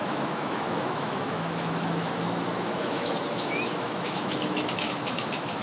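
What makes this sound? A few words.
outdoor ambience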